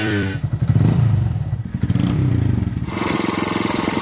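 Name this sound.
motorcycle engine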